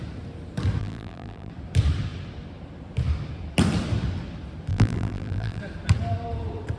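Basketballs bouncing on a hardwood gym floor: single sharp thuds at uneven intervals, about one a second, each echoing in the large hall.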